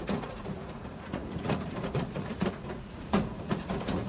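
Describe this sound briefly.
Heavy diesel construction machine running with a steady low drone, over frequent sharp metallic clanks and knocks.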